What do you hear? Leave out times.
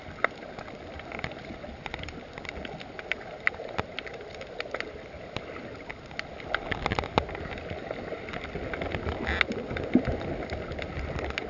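Underwater reef ambience heard from inside a camera's waterproof housing: a low, uneven rush of moving water with many scattered sharp clicks and crackles throughout.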